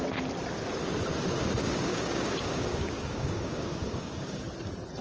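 Small sea waves washing and lapping against rocks at the water's edge, a steady rushing noise of moving seawater.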